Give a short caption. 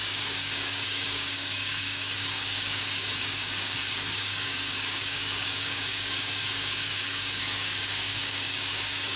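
Koi pond drum filter running a manually held clean cycle: a steady hiss of its spray bar jetting water through the drum screen, with a low steady hum beneath and waste water running down the chute.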